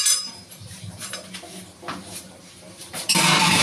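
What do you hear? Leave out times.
Metal pan supports of a gas stove being lifted off and set down, clanking with a short metallic ring.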